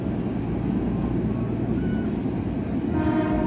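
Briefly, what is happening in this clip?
KRL commuter electric train running past with a steady rumble.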